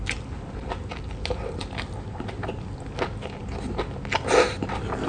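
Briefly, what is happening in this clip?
Close-miked eating of a Malaysian street burger: biting into the soft bun and filling and chewing with wet mouth clicks and smacks.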